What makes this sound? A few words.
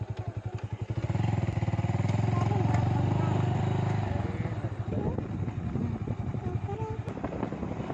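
vehicle engine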